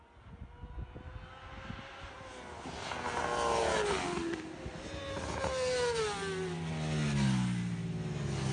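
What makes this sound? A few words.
motorcycle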